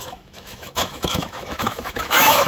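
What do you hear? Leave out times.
Cardboard action-figure box being handled and opened: scattered light taps and scrapes of cardboard.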